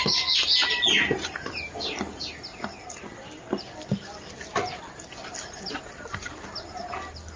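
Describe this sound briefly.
Soft squishing and small clicks of a hand mixing rice into chicken curry on a steel plate, with faint bird calls in the background.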